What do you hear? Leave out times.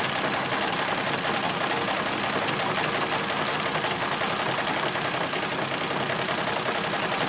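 Singer 66 treadle sewing machine running steadily at stitching speed, an even fast clatter of the needle mechanism, with a little rattling in the machine: a sign that it is due for oiling and for cleaning lint out of the feed dog and bobbin area.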